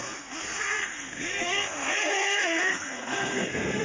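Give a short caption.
HPI Savage XL's K5.9 big-block nitro engine revving up and down as the RC monster truck drives.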